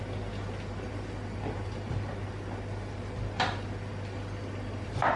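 Steady low kitchen hum, with two short clinks of kitchen utensils near the end, the second louder.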